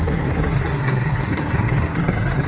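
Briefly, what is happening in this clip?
Steady, fairly faint low rumble of city street traffic, with vehicle engines idling.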